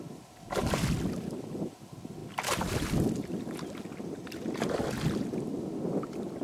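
Wind and water noise on open water, rising in surges about every two seconds, with no words spoken.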